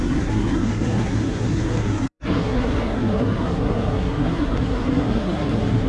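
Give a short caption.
Steam locomotive and train running with a loud, steady noise. Its steam whistle sounds a chord of several notes.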